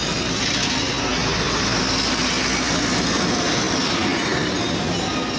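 A road vehicle passing close by: a noisy rush that swells from about half a second in and fades away near the end.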